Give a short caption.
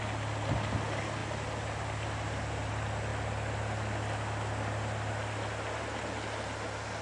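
Creek water running over shallow rocky riffles: a steady rushing hiss.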